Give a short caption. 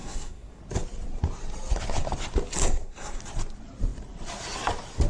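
Cardboard box being opened and handled: irregular rustling and scraping of card, with many short sharp clicks and taps.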